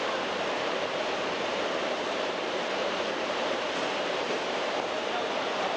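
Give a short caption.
Steady, loud drone of factory machinery running without a break, with a constant midrange hum.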